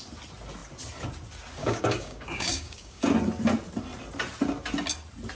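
Irregular metallic clinks and knocks of hand tools and parts being handled on a stripped-down 5.7 Hemi V8 during a camshaft swap, the loudest a little past two and a half seconds in.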